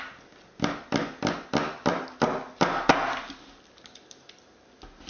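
A person gulping Diet Dr Pepper from a 2-liter bottle: about eight quick swallows, roughly three a second, that stop about three seconds in. A sharp sound comes right at the very start.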